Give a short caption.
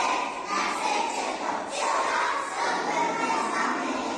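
Many children's voices shouting and chattering at once, a loud overlapping jumble that starts suddenly and breaks off suddenly.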